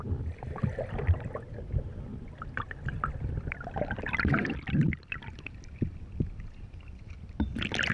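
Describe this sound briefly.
Canoe paddle strokes in lake water, close by: gurgling and sloshing at the hull.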